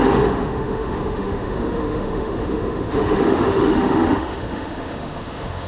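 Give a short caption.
Loud, steady rushing roar of the air blast driving a cupola furnace, turned up to make the furnace hotter.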